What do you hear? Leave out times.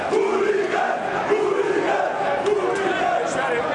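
Large crowd of male football supporters chanting together, loud, drawn-out syllables repeated over and over with short breaks between them.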